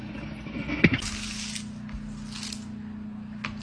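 A sharp clack about a second in, then short dry crackling rustles of papery onion skin being peeled by hand, over a steady low hum.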